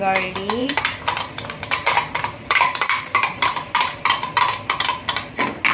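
Repeated sharp clinks, about three a second, as minced garlic is knocked and scraped out of a small glass bowl into a frying pan of melted butter.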